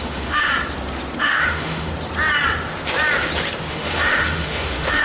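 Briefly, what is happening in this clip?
A bird calling outdoors.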